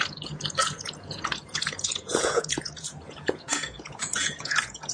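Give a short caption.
Close-miked eating: saucy seblak noodles slurped, with wet chewing, lip smacks and many short clicks.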